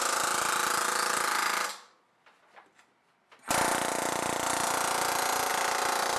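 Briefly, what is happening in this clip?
Pneumatic air hammer rapidly hammering over the edge flange of a thin aluminium wing rib against a form block.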